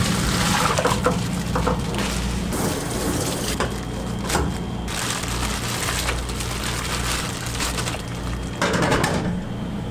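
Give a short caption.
Food-preparation noise at a street-food stall: scraping and knocking of utensils with stretches of hissing, over a steady low hum.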